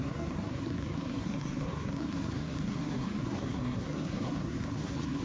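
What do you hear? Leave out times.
A long-tail boat's engine, which drives a propeller on a long shaft, running steadily at cruising speed, heard from aboard.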